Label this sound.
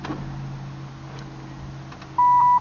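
car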